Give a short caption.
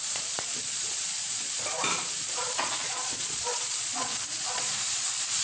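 Diced carrot, onion and green bell pepper sautéing with a steady sizzle in a pan. A wooden spatula stirs and scrapes them.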